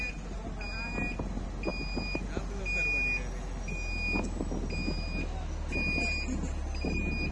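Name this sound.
reversing alarm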